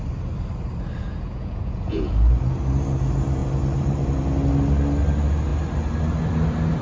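Diesel passenger train's engines throttling up as it pulls away from the station: a low drone with steady engine tones that starts and grows louder about two seconds in.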